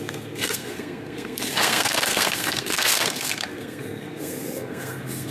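Plastic packing sheet crinkling and rustling, loudest in two spells between about one and a half and three seconds in, over a faint low steady hum.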